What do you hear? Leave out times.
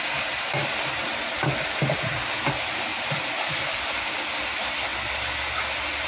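A spoon clinking and scraping in a pot of noodles as they are dished out, a scattering of light clicks, over a steady sizzling hiss from the cooking on the stove.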